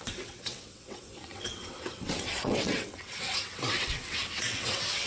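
A single knock about two and a half seconds in, then paper towel rustling as a sheet is pulled and torn off the roll, with scattered small clicks.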